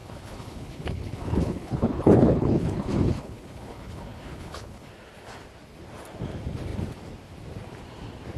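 Wind buffeting the microphone in gusts, strongest about one and a half to three seconds in and again near the end, with faint rustling and footfalls of someone walking over grass.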